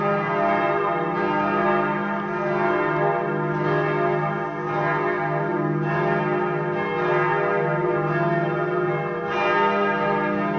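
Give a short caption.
Several large church bells swinging and ringing together in a full peal, their strokes overlapping into a steady wash of tones.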